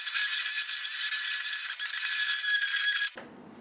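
Handheld immersion blender running in a crock pot of thick pumpkin butter, a steady high motor whine that switches off suddenly a little over three seconds in.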